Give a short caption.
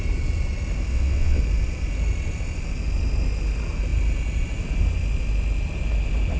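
Electric fishing reel's motor (Daiwa Seaborg 200J) whining steadily as it winds in line.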